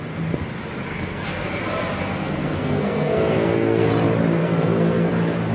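A motor vehicle's engine passing, its pitch climbing and then dropping away over about three seconds, loudest in the middle. A steady low hum runs underneath.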